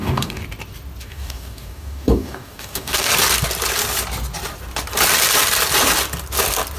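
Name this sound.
plastic gloves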